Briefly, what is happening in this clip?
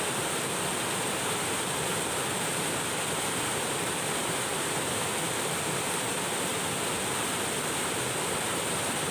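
Small rocky waterfall with a steady rush of white water tumbling over boulders.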